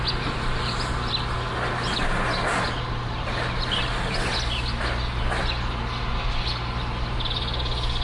文正國小站, Fanshucuo, Shuilin Township - Small village in the morning
bus station, Small village in the morning, traffic sound, birds sound
Binaural recordings, Sony PCM D100+ Soundman OKM II